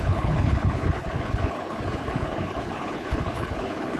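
Steady, low, uneven rumbling background noise.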